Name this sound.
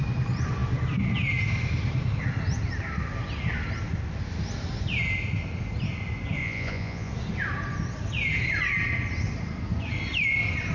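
bird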